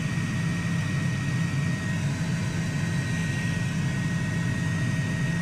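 A steady, low engine-like drone with hiss between fireground radio transmissions, plus a faint steady high tone.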